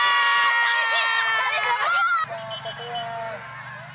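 Crowd of spectators, children among them, shouting and calling out, with one long held cry lasting about two seconds. The sound cuts off abruptly about two and a half seconds in, to quieter crowd voices.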